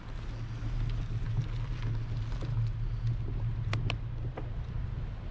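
Wind buffeting the microphone of a bicycle-mounted camera as a touring bike rides along a paved road: a steady low rumble that builds over the first second. A couple of sharp clicks about four seconds in.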